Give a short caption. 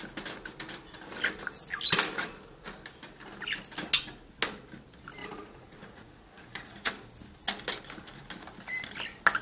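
Budgerigar in a wire cage: irregular scratchy clicks and rustles, with a few short chirps now and then.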